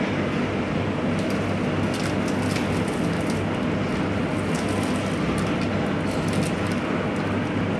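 Plastic wrapper of wafer sticks crinkling on and off as the sticks are pulled out and unwrapped by hand, over a steady low hum in the background.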